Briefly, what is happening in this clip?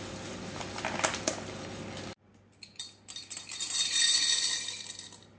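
A steady hum with a few light clicks as muesli is poured from a bag into a glass jar.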